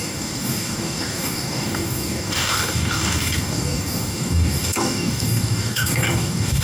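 A steady high-pitched hum with a few light clicks and a low knock about four and a half to six and a half seconds in, typical of metal engine parts being handled.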